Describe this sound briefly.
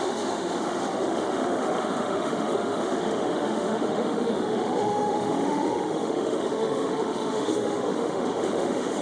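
Field of NASCAR Camping World Truck Series race trucks running at racing speed around the oval, their V8 engines making a loud, continuous drone.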